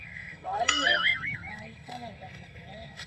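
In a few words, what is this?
voice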